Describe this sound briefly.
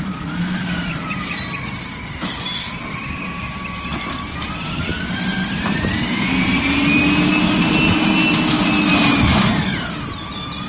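Emergency vehicle siren wailing.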